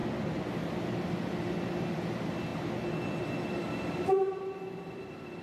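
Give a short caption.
Hyundai Rotem Series 2000 electric multiple unit.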